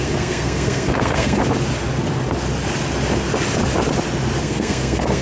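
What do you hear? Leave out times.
Small boat at sea: its engine hums steadily under wind buffeting the microphone, while waves slap and splash against the hull at irregular intervals, a few sharply louder.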